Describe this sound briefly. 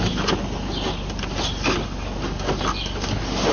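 Hard plastic car interior trim clicking and knocking as it is handled and fitted around the center dash by hand: scattered small clicks.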